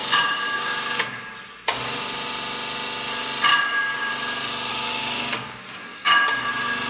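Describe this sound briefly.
Repeated sharp metal clanks that ring out.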